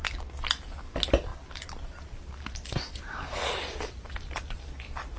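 Close-miked eating sounds: a person biting and chewing curried meat eaten by hand, with many sharp mouth clicks and a longer noisy stretch about three and a half seconds in as a piece is bitten off, over a steady low hum.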